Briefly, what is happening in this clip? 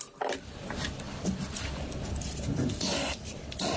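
Handling noise of hands working on wiring at close range: irregular small clicks, taps and rustles of cable and plastic insulation.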